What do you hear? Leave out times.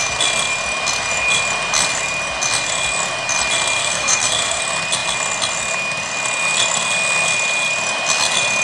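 Electric hand mixer running at a steady speed with a constant high whine.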